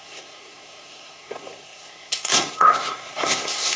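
A quiet stretch with a faint steady hum, then, a little past halfway, a quick run of knocks and clinks as a metal measuring cup is tipped and tapped against a glass mixing bowl to empty its flour. The loudest strike rings briefly.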